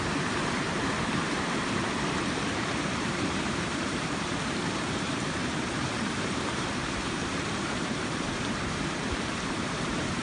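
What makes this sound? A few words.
stream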